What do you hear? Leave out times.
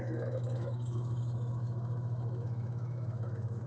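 Electric pasta roller running with a steady low hum as homemade pasta dough is fed through its rollers.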